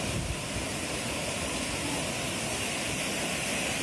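Steady roar of heavy sea surf, with strong wind rumbling on the microphone.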